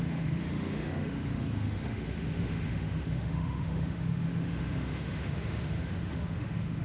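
A motor vehicle engine running steadily, a low hum with road-traffic noise behind it.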